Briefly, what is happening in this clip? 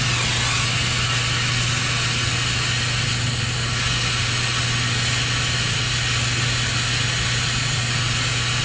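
Small refillable butane micro torch burning with a steady hiss, its flame held on twisted wire ends to tin them with solder.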